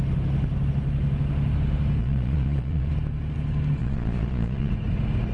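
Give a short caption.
Scania coach's diesel engine and road noise heard from a seat near the rear of the passenger cabin while the coach is under way: a steady low drone whose pitch steps up and down several times as the engine speed changes.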